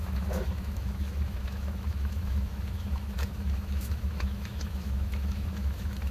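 Wood fire burning in a newly built steel stove during its first burn-in: scattered pops and crackles over a steady low rumble.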